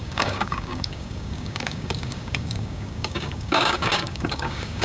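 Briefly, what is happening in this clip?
Aluminium mess tin being handled: a wire rack is set inside and the lid is put on, giving scattered metallic clinks and knocks, more than a dozen, some in quick clusters. A steady low background noise runs underneath.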